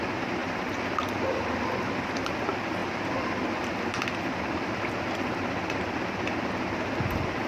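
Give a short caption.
A person chewing a mouthful of chicken and rice, with a few short wet clicks and smacks from the mouth.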